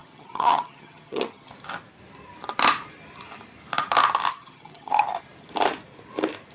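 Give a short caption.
Close-miked biting and crunching of white slate pencils.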